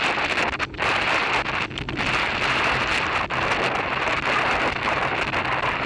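Loud, steady wind noise on the microphone of a bicycle-mounted camera: rushing air from a fast downhill ride, with brief dips now and then.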